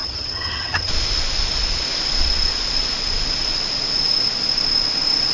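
Night ambience: insects trilling steadily at one high pitch. About half a second in, an even rushing hiss sets in suddenly under the trill.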